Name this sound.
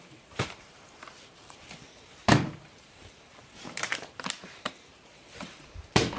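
water bottle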